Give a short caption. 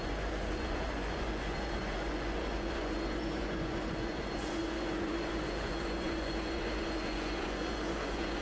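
V/Line N-class diesel-electric locomotive running steadily as it moves along the platform: a low engine rumble with a constant droning tone over it.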